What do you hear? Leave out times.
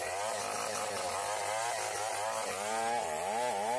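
Two-stroke chainsaw running at high revs while cutting into a large tree trunk, its engine pitch rising and falling continually as the chain loads and clears in the wood.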